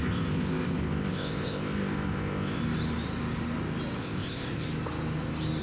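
Diesel engine of a mini excavator running steadily at an even pitch, with small birds chirping again and again over it.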